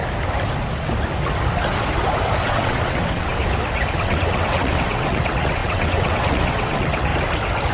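Steady rushing, water-like outdoor ambience with no single clear source. A rapid chirring trill joins it about three seconds in for a couple of seconds, and the ambience cuts off suddenly near the end.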